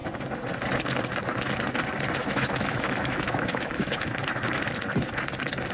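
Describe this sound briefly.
A pot of soup at a rolling boil: a steady bubbling and crackling while tongs push the vegetables around.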